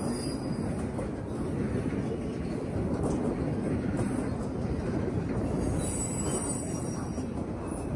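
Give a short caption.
Double-stack intermodal freight train's cars rolling past at steady speed, a continuous rumble of steel wheels on rail. Brief high squeals come through several times.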